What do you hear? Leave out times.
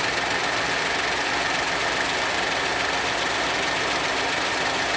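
Engine of a 1970 Ford idling steadily.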